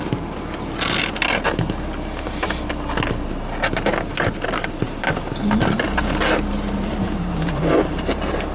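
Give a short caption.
Sulcata tortoises' claws and shells scraping and clicking irregularly on a car's plastic dashboard as they walk, over a steady low hum.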